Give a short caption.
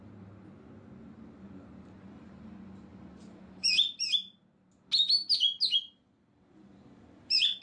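Greater green leafbird (cucak ijo) singing in short phrases of rapid, high chattering notes, about eight phrases with pauses between them. A low steady background noise runs underneath.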